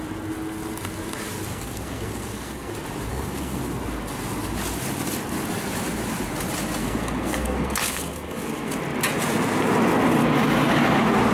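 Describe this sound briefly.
Road traffic: passing cars rise and fade as a broad rushing noise, several times over, with bubble wrap crinkling and rustling as it is pulled off a motorcycle.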